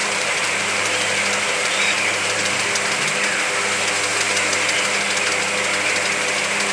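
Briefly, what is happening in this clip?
Steady hum and rush of a broiler house's ventilation machinery.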